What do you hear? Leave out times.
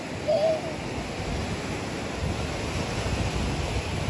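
Sea waves breaking and washing up the sand, a steady rushing surf with low rumble.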